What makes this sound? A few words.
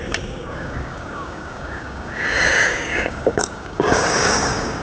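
breathing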